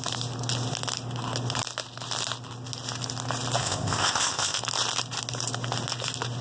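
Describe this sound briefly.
Clear plastic bags of diamond-painting drills crinkling irregularly as they are picked up and handled one after another.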